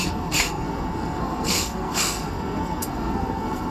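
A person blowing her nose into a tissue: two pairs of short hissy bursts.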